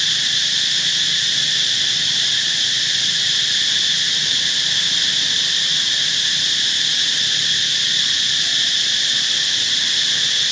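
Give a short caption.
Steady chorus of insects, a shrill high drone that holds at an even level without a break.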